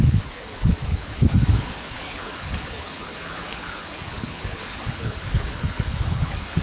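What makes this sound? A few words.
wind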